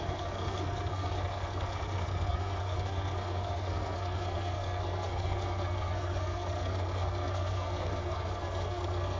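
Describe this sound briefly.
SAME Drago tractor's air-cooled diesel engine idling steadily.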